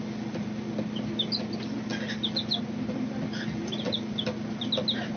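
Baby chicken chicks peeping faintly in short, high chirps, in quick runs of two to four, over a steady low hum.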